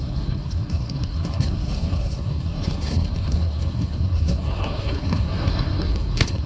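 Small wood fire crackling faintly under a wire grill grate, with scattered soft clicks and two sharper pops near the end.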